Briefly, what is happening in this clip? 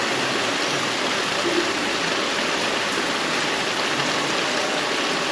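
Steady summer rain falling, an even hiss.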